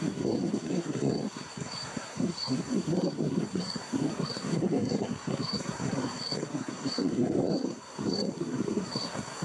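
Gusty wind buffeting the microphone, rising and falling unevenly. Behind it an insect chirps steadily, a short high pulse about twice a second.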